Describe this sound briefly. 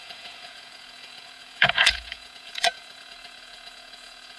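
Sharp knocks of a dirt bike and its helmet-mounted camera jolting over a rough trail, heard through the camera housing.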